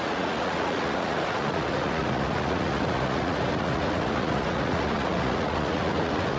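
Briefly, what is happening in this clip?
Loud, steady rush of water from Screw Auger Falls, the Bear River pouring over and through granite ledges and potholes.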